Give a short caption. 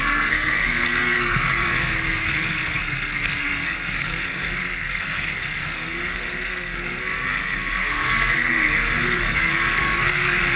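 Yamaha Nytro snowmobile's four-stroke three-cylinder engine running at speed, its pitch rising and falling with the throttle, over a loud rush of track and wind noise.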